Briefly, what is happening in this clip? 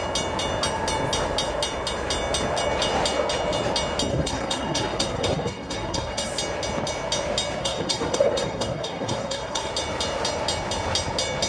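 A string of railroad tank cars rolling slowly along the track: a steady rumble with a wavering high tone running through it.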